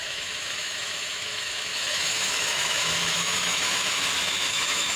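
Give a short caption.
Electric drill running through a Powerfix 90-degree angle drill attachment, its twist bit boring a hole in a strip of wood.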